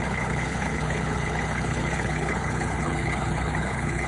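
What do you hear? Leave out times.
Walk-behind gas snowblower engine running steadily under load as it throws snow.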